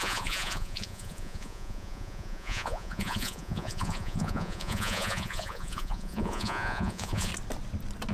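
Water splashing and dripping as a largemouth bass is dipped at the boat's side and handled in a water-filled livewell, in separate splashes with low knocks and thumps on the boat between them.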